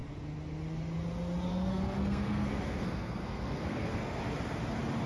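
A road vehicle's engine accelerating, its pitch rising over the first three seconds, then steady traffic noise.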